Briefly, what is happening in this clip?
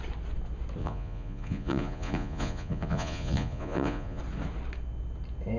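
Cardboard shipping box being opened by hand: packing tape slit with a box cutter and the flaps pulled open and folded back, giving irregular rustles, scrapes and dull thunks of cardboard.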